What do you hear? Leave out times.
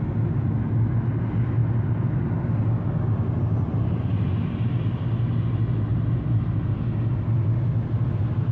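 Steady low road rumble inside a moving car's cabin, its tyres running on a wet road.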